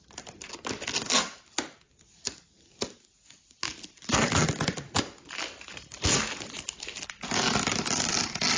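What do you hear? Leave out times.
Blue protective plastic film being peeled off a Thermomix's glossy body and handle.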